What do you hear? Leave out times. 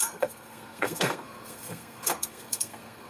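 Hand work on a golf cart engine: small metal parts and tools clinking and knocking as the carburetor is fitted back in.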